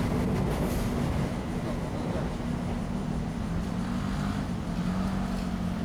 淡水區, New Taipei City, Taiwan - in the woods
motorcycle, Traffic Sound, MRT trains through, Bicycle sound, In the next MRT track
Zoom H2n MS+XY +Spatial Audio